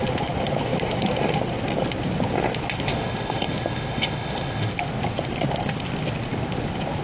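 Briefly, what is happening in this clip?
Underwater ambience just below the sea surface: a steady, muffled wash of moving water.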